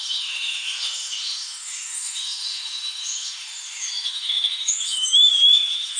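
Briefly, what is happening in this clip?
Songbirds chirping and trilling, several calls overlapping.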